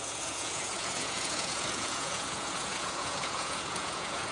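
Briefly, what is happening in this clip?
Battery-powered Plarail toy train, a long multi-car Osaka Loop Line 323 series set, running over plastic elevated track.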